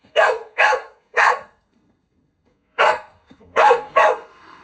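Large dog barking at a person in a clown mask: three loud barks in the first second and a half, a pause, then three more from about three seconds in.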